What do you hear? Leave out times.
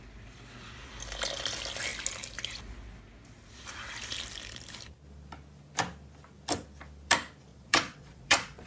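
Hands squeezing and kneading slime, making wet, sticky squelching sounds.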